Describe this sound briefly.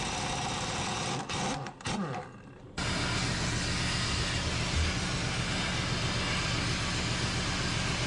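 Shop power tools on a seized 1-inch suspension beam bolt.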